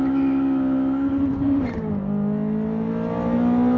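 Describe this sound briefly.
Toyota 2ZZ-GE 1.8-litre four-cylinder engine under hard acceleration, heard from inside the cabin: the revs climb high in each gear.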